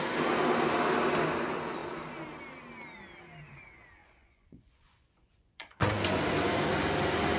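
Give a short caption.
Shark DuoClean upright vacuum cleaner running.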